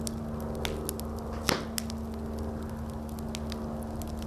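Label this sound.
fire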